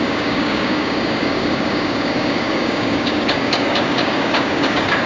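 John Deere 9520RX quad-track tractor running as it pulls an air drill across a field: a steady rumble with faint, regular rattling clicks from about three seconds in. Near the end the sound shifts to a slightly louder steady hum with a high whine.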